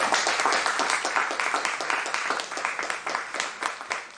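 Audience applauding: dense clapping from many hands that starts suddenly and thins out near the end.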